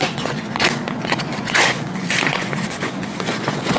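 Paper package wrapping being handled and opened by hand: a series of short crackles and rustles.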